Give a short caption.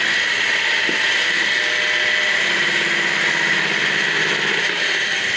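Small bench-mounted circular saw running steadily with a high whine while wood is fed through it.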